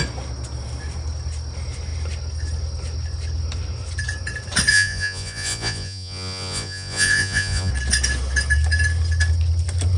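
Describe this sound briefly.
Hand ratchet clicking as the 8 mm stator-cover bolts of a Suzuki GSX-R 600 engine are backed out.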